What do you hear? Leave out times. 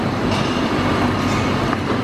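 Tromp/Autobake cupcake and muffin production line running: a steady machine hum with frequent irregular clicks and clatter from the conveyors.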